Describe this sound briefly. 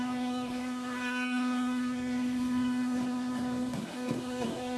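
CNC router spindle running at a steady high whine while its bit routs a raised-panel profile into a wooden door panel, with an uneven rasp of cutting.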